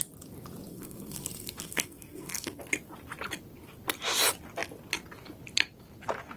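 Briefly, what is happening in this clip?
Close-miked biting and chewing of a cream-topped cronut, a doughnut of flaky, laminated croissant dough: a dense run of crisp crackles from the pastry layers, with several louder crunching bites.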